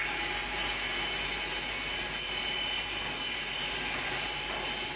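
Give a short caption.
Woodmaster WM-412 four-sided planer-moulder running with its four cutter heads machining wooden strips fed through it: a steady, loud machine whine with a few constant high tones over a hiss of cutting.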